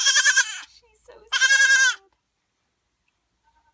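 Young goat kid bleating twice: two loud, wavering calls about a second apart, the second slightly longer.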